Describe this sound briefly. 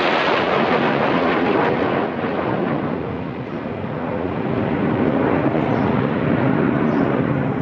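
The Red Arrows' nine BAE Hawk jets fly over in formation with a loud jet roar.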